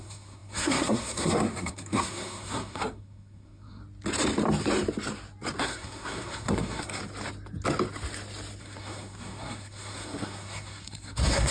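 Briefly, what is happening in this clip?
Paper shopping bag, tissue paper and a cotton T-shirt rustling and rubbing as they are handled and unwrapped, in irregular bursts.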